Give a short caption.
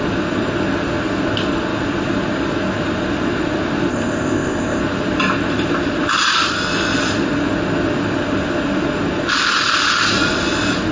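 A handheld power tool spinning fasteners in short bursts during an engine teardown.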